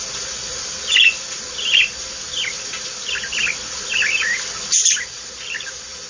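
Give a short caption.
Budgerigars chirping in short, scattered calls, sometimes several in quick succession, over a faint steady hum.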